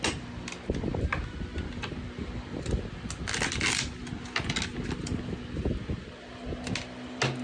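Tarot cards being handled and shuffled over a wooden table: scattered taps and clicks, with a longer shuffling rustle about three and a half seconds in.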